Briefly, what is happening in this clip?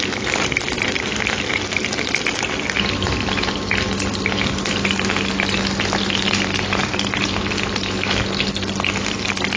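Cornstarch-coated chicken pieces shallow-frying in hot oil in a nonstick pan.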